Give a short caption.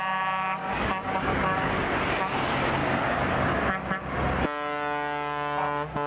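Lorries in a passing convoy sound their air horns over the noise of their diesel engines and tyres. The horns come in many separate blasts of several pitches.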